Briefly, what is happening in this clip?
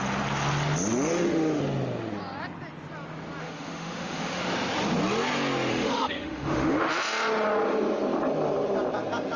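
Several sports-car engines, among them a Lotus Evora and a Dodge Viper GTS, revved one after another in quick cuts. Each rev is a fast climb in pitch that falls straight back, about half a dozen in all.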